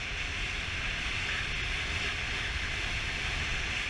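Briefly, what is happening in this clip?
Wind rushing over an action camera's microphone at high skiing speed, with the hiss of skis running on hard-packed snow.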